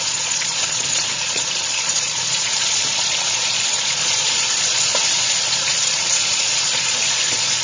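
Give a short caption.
Marinated chicken pieces sizzling as they fry in hot mustard oil on full flame, a steady hiss with a few light knocks now and then.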